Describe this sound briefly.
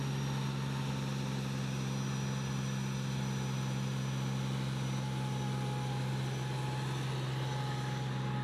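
A vehicle engine held at a steady, unchanging pitch.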